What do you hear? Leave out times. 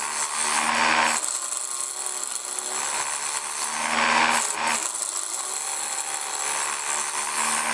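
Wood lathe spinning a basswood disc while a turning tool cuts across its face: a steady hiss and rasp of shavings peeling off over the lathe's hum.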